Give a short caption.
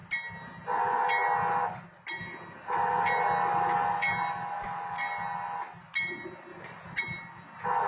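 Diesel locomotive air horn of BNSF 6999 sounding a string of blasts as it pulls slowly into the grade crossing.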